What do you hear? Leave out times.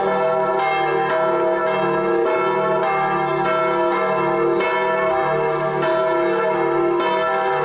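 Several church bells in a bell tower pealing, struck over and over so that their ringing tones overlap into a continuous clangour.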